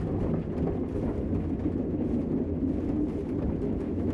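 Doves cooing over a steady low background noise.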